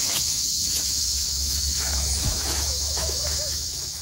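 Steady high-pitched drone of insects, with a low rumble underneath.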